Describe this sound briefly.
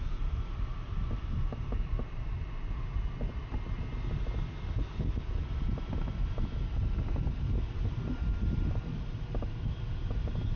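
Airflow rushing past an LS 5 sailplane's cockpit, with low rumble and buffeting on the microphone. Over it.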